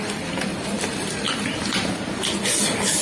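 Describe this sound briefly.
Chewing and biting sounds of a person eating spicy pork and intestine, with scattered sharp smacks and clicks.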